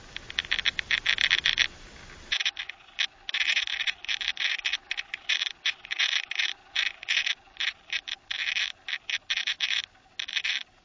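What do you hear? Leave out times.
Underwater camera's housing and microphone being pulled through the water on a fishing line, picking up rapid, irregular clicking and rattling.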